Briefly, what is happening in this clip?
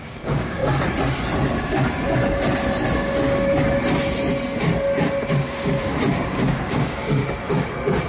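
A steam train passing at walking pace: coach wheels clatter over the rail joints in a steady rhythm.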